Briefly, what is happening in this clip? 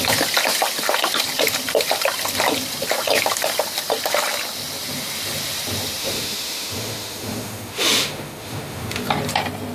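Coca-Cola glugging and splashing as it is poured from a plastic bottle into a bucket over rusty go-kart steering parts.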